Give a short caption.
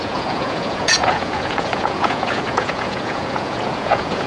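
Irregular soft knocks, slaps and clicks of a raw plucked chicken being handled and rubbed in a plastic basin.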